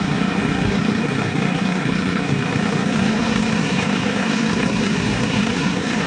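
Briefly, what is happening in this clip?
An engine running steadily at one unchanging speed.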